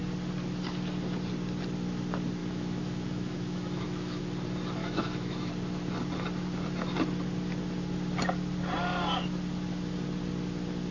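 Steady low electrical hum with faint scattered clicks. About eight and a half seconds in, a brief wavering higher-pitched sound rises over it for about a second.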